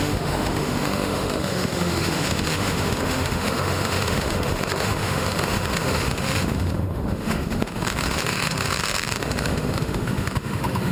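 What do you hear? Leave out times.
Mini wedge dirt race car's engine running hard, heard from the open cockpit.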